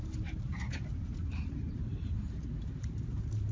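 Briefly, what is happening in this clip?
Light metallic jingling and clicking of small dogs' leash clips and tags as they sniff about, over a steady low rumble.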